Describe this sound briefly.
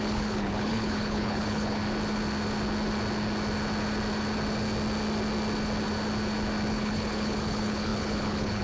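Radio-controlled model airplane's motor and propeller heard from a camera on board: a loud, steady drone at one pitch with a thin high whine above it, dipping briefly a few times.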